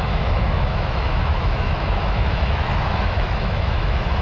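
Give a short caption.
Boeing 747 jet engines at takeoff power as the airliner rolls and lifts off: a steady, loud rumble with a heavy low end.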